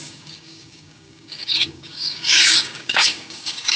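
A few faint, short rustles of paper as a picture book's page is handled and turned, starting about halfway through.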